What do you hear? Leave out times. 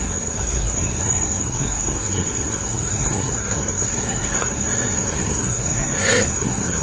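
Crickets chirring in a steady night chorus, one continuous high-pitched trill.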